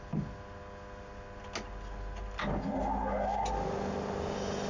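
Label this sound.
disc sander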